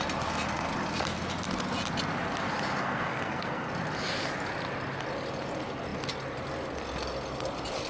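Fixed-gear bike (a Mercier Kilo TT) riding along: a steady rush of tyre and wind noise on the handheld camera's microphone, with a few light clicks and knocks about one to one and a half seconds in.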